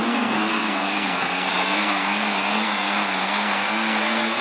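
Diesel pulling tractor engine running flat out under heavy load as it drags a weight-transfer sled, its rear tyres spinning. One steady, loud engine note that sags slightly in pitch, with a strong high hiss over it.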